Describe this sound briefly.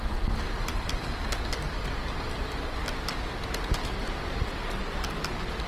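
Model train running across a layout's viaduct: a steady low rumble with light, irregular clicks as the wheels pass over the rail joints.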